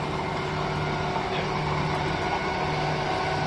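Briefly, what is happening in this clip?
Interior running noise of a Transperth A-series electric multiple unit.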